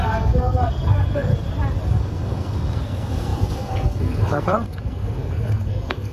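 Street traffic: a steady low rumble of passing vehicles, with people's voices chattering in the background.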